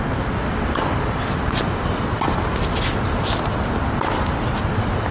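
Tennis ball struck with a racket and rallied against a practice backboard: a string of sharp pocks from racket hits, wall rebounds and court bounces, about seven in all, the loudest two about two and a half and four seconds in.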